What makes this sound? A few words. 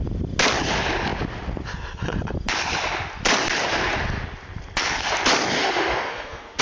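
revolver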